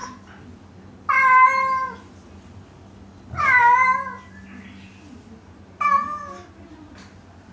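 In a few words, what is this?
cat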